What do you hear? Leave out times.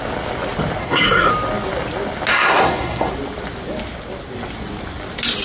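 Cookware clattering: metal tongs, a glass pan lid and a stainless steel colander knock against a frying pan in about half a dozen separate clunks and clinks.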